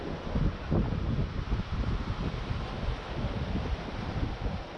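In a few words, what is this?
wind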